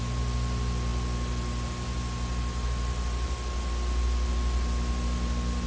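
Steady low electrical hum with hiss and a thin high whine, unchanging throughout: the background noise of a silent home movie's transfer, with no sound from the scene itself.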